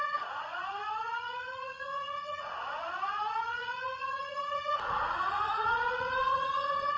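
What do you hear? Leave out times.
Simplex voice-evacuation fire alarm speakers sounding a whoop tone.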